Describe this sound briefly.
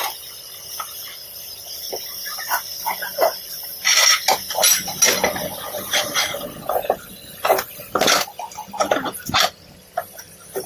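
Irregular sharp metal clinks and knocks of steel hand tools, a lever bar and pipe, working against a truck tyre.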